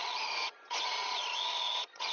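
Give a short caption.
Sewing machine stitching coiled cotton clothesline rope: the motor whines and runs in short bursts, stopping briefly many times as the rope is fed through.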